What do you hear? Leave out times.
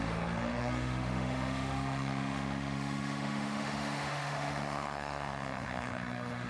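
Propeller engine of an LN-3 Seagull pusher amphibian running on a gravel strip.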